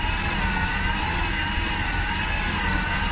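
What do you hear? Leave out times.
A four-wheel-drive rescue vehicle's engine running steadily in the snow.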